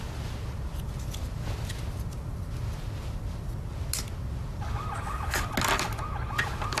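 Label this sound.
clothes pegs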